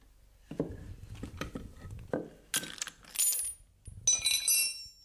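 Ball joint press being wrenched down to push the old trunnion out of an LS3 rocker arm: a few knocks, then bright metallic clinking and ringing twice in the second half as the small steel needle roller bearings of the original trunnion come loose and drop.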